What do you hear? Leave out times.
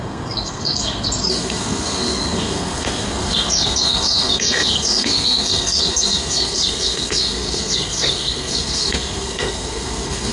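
Kitchen knife cutting garlic cloves and onion-flower stalks on a plastic cutting board: irregular sharp taps as the blade comes down on the board. Small birds chirp in quick high runs in the background through most of it.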